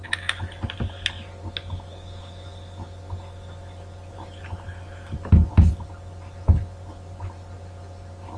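Totally Wicked Tornado V3 e-cigarette being drawn on: a faint steady hiss with light crackles from the heating coil for about five seconds, followed by a few low breath puffs a little after halfway.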